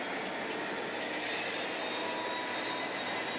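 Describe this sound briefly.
British Rail Class 56 diesel locomotive, with its Ruston V16 engine, hauling a freight train.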